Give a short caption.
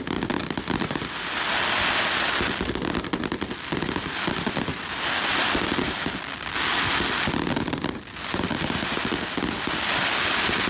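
Aerial fireworks display.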